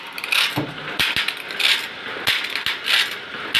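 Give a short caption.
Automatic saw-sharpening machine running.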